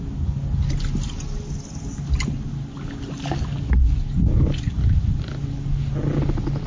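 Knocks and thumps of handling in a small aluminum fishing boat while a hooked fish is played on a jig pole and the landing net is picked up. The loudest thumps come about four seconds in, over a steady low hum.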